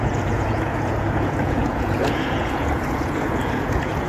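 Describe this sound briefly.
Steady rush of flowing river water lapping around a drifting boat.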